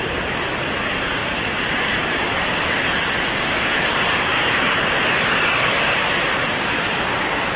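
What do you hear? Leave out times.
Boeing 767's twin jet engines at takeoff thrust during the takeoff roll: a steady roar that eases slightly as the airliner pulls away.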